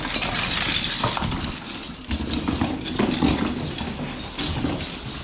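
Young Percheron draft horse shifting its hooves, an irregular string of knocks and thuds.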